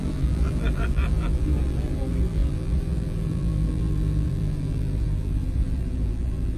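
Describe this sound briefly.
The 1968 Camaro's 700-plus-horsepower carbureted V8 runs at low speed, heard from inside the cabin.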